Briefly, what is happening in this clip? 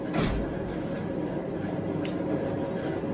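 Compression-tester hose and screw-in adapter being handled at the spark-plug wells of a bare VW 1.6 BSE engine.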